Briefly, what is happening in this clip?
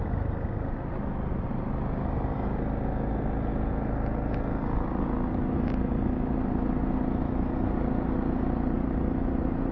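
Dual-sport motorcycle engine running steadily while riding at a cruising speed, heard from the rider's position, with a steady low rumble under the engine note.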